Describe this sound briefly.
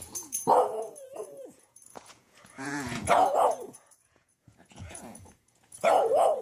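Small chihuahua-type dog barking in play.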